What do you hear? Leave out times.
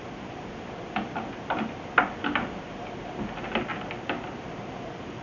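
A cat's claws catching and clicking on the sisal-rope post and carpeted platform of a cat tree as it rears up and claws at the post.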